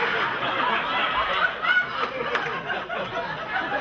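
Audience laughing: many voices chuckling and laughing together at once.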